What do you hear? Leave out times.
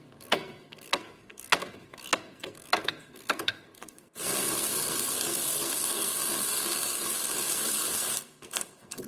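Hand ratchet clicking in short, irregular strokes on a caliper bracket bolt.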